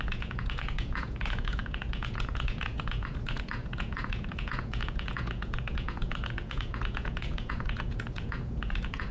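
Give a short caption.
Continuous typing on a Polaris 60% custom mechanical keyboard with lubed 8008 Ink-housing switches fitted with Raed stems, a POM full plate, case foam and GMK keycaps.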